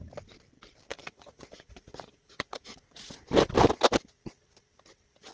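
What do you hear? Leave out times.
Scattered light clicks, taps and rustles of 3D-printed plastic parts and a vinyl floor-tile platform being handled and fitted onto a small rocker base on a table.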